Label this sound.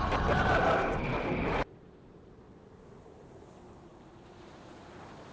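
horn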